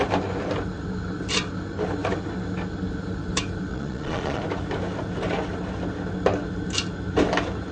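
Stiff dried egg-noodle strips being dropped into a stainless steel pot of soup, ticking and clicking now and then against the pot and each other, over a low steady hum.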